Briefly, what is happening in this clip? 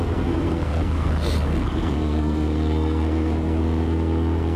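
Kawasaki ZX-10R's inline-four engine through an Akrapovic full-system exhaust, under way.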